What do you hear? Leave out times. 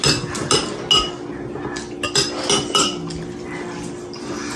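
Metal spoons clinking and scraping against ceramic bowls of pasta, a series of sharp clinks in small clusters, over a faint steady hum.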